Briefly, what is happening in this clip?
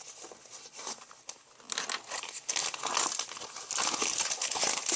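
Plastic shrink wrap crinkling and tearing in irregular bursts as it is stripped from a trading card box.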